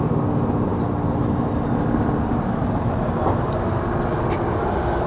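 Steady rumble of street traffic with a vehicle engine running nearby, a low hum under the noise.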